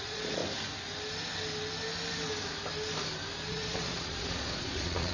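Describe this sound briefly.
Steady hissing machine noise with a faint whine that wavers in pitch, and a few brief clicks.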